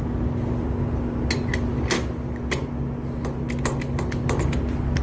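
Steel tool holder clicking and clinking against a Multifix size B quick-change toolpost as it is handled and fitted onto the post. A run of sharp, irregular metal clicks starts about a second in, over a steady low hum.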